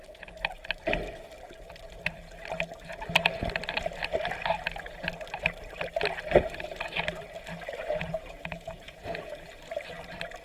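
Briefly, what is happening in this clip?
Water heard from underwater by a submerged camera: a muffled, steady water sound with many small clicks and crackles scattered through it.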